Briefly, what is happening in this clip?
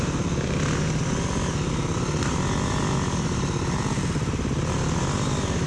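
Dirt bike engines running continuously as a rider works a bike up a steep single-track climb, the engine note steady with small rises and falls in pitch.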